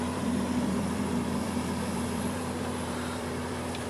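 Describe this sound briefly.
John Deere tractor's diesel engine working hard under heavy load as it pulls a tillage implement through stubble.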